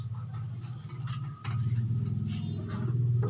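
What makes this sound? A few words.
chair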